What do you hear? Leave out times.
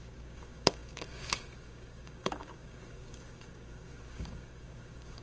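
Fingers crushing and crumbling reformed gym chalk into powder: dry, crunchy crackling with scattered small clicks.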